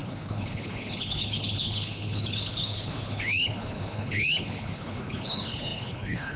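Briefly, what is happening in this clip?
Birdsong from several small birds chirping and trilling.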